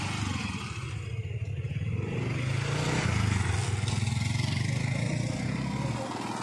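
A motor vehicle's engine passing close by, growing louder to a peak about three seconds in and fading again near the end.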